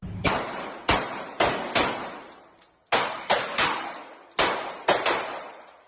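Handgun shots fired in quick strings inside an indoor shooting range: about eleven sharp reports, in groups of four, three, three and then one, each followed by a short echoing tail off the range walls.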